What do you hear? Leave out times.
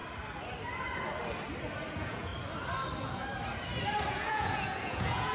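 Basketball game in a large gym: a ball being dribbled on the hardwood court, with players and spectators calling out throughout.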